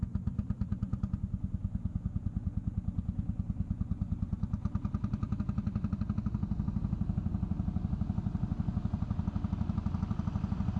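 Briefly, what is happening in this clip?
Lanz Bulldog D6516's single-cylinder two-stroke hot-bulb engine running with a rapid, even beat while mulching pasture.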